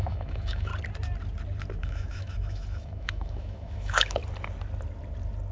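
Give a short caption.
Shallow seawater sloshing and splashing around wading legs and hands, over a steady low rumble.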